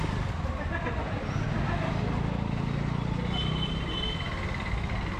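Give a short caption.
Busy market-street traffic: the engines of passing auto-rickshaws, scooters and cars running, with people's voices in the background.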